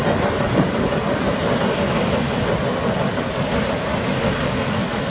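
Steady low rush of churning water thrown up by the paddle steamer Waverley's paddle wheels as she moves off.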